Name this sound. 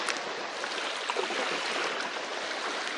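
waves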